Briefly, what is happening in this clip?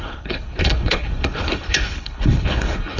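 Irregular metallic clicks and clinks of a wrench working M10 nuts and bolts into a car seat's steel frame, with low handling knocks between them.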